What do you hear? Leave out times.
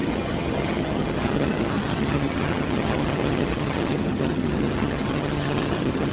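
Autorack freight cars rolling past close by: a steady heavy rumble of steel wheels on rail, with clacking over the rail joints.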